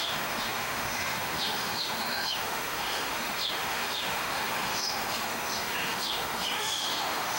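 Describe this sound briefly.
Small birds chirping and calling, many short high notes scattered throughout, over a steady background hum of outdoor noise.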